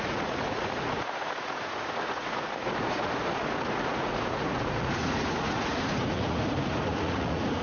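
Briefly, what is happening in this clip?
Steady hiss of heavy rain falling on floodwater and hard surfaces.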